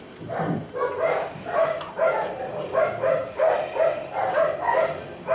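A dog whimpering in a quick run of short, high-pitched cries, a sign of pain as its infected castration wound is treated.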